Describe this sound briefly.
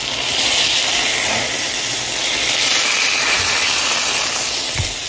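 Chicken pieces and yellow bell pepper strips sizzling in hot oil in a cast-iron skillet, the frying swelling louder at times.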